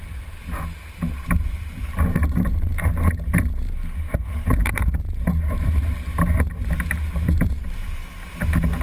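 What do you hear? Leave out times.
Whitewater rapids rushing and splashing around a rowed raft, with a strong, uneven low rumble and frequent irregular knocks and splashes as the raft and oars work through the rapid.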